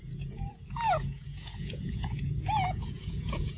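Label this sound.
monkey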